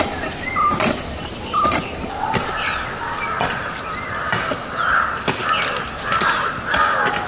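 A crow cawing over and over, starting a few seconds in, over a steady high insect drone, with a few sharp knocks.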